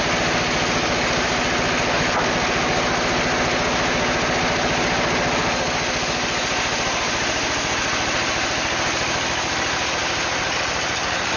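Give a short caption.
Sawmill band saw running steadily with a loud, even machine noise and a low hum.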